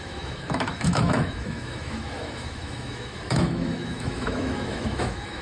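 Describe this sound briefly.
Countertop microwave oven's door being worked by hand.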